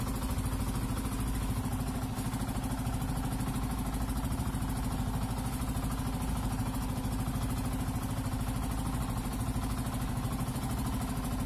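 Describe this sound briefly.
The engine of a Filipino outrigger fishing boat (bangka) running steadily at a constant speed, with a low hum and a hiss over it.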